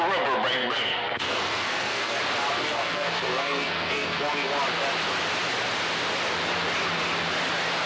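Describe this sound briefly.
CB radio receiver on channel 28 picking up long-distance skip.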